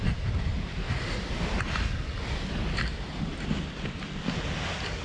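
Wind buffeting an action camera's microphone during a tandem paraglider's low final approach and landing: a steady low rumble, with a few sharp clicks about one and a half and two and a half seconds in.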